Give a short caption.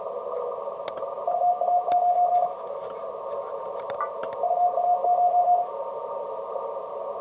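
Yaesu FT-950 HF transceiver receiving Morse code (CW) on the 15-metre band through a narrow CW filter: steady band hiss with several bursts of keyed beeping tones.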